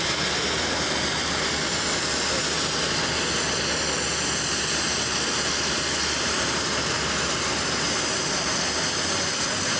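Airbus A319-100 jet engines running steadily at taxi power: an even rush with a faint high whine.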